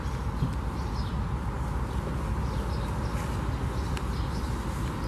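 Microfiber towel rubbing over a car hood, wiping off detail spray: a soft, steady scuffing over a low outdoor background rumble, with a few faint clicks.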